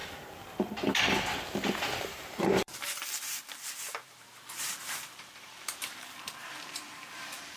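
Handling noises: rustling, then a single loud knock about two and a half seconds in, followed by faint scattered taps and scrapes as a plastic wall bracket is held against drywall and marked for screws.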